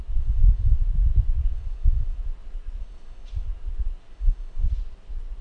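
Low, uneven rumble with no speech, rising and falling irregularly.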